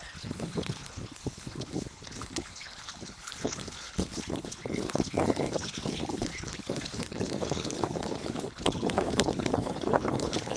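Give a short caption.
Gusting wind buffeting the microphone over small waves lapping against the stones of a lakeshore, the noise swelling and dropping unevenly.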